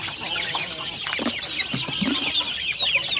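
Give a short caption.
Native hens clucking in short calls at feeding time, over a dense, unbroken high chirping in the background. A few sharp knocks come through.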